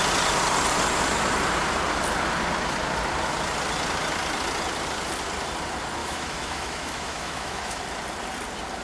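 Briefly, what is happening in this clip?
Road traffic on a city street.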